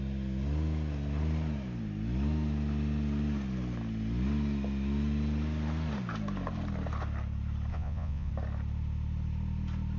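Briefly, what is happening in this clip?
Can-Am Maverick X3 side-by-side's three-cylinder engine revving in repeated bursts, pitch rising and falling, as it crawls up a rock ledge.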